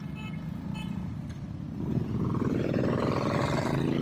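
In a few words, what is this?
motorcycle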